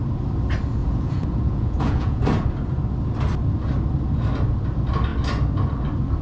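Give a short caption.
Intermittent clanks, knocks and clatter of sheet-metal panels and tools as an older Rheem downflow furnace is being taken apart, over a steady low hum.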